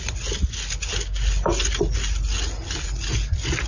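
Granite roller of an ammi grinding stone worked over the granite slab, crushing a wet spice and tomato paste: repeated soft rasping strokes of stone on stone, with two sharper knocks near the middle.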